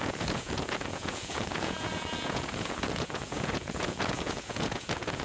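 Wind rushing over the microphone on the roof of a moving train, with the train's running noise beneath it. A brief pitched tone sounds about one and a half seconds in.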